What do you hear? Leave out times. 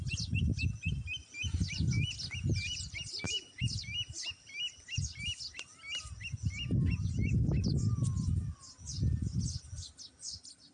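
Small birds chirping, with quick runs of repeated short notes, over irregular low thumps and knocks from handling twigs and sand.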